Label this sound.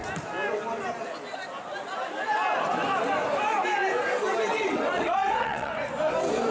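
voices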